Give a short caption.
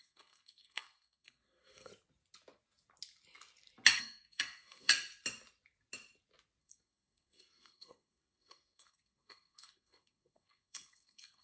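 Metal spoon clinking and scraping on a plate and in a pan during a meal, with chewing between.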